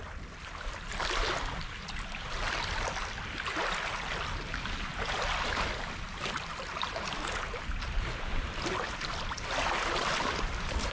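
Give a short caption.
Small waves lapping on a rocky lakeshore: a steady wash of water.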